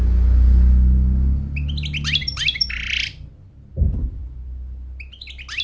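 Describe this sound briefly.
European goldfinch singing.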